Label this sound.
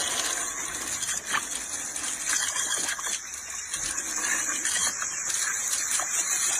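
water spray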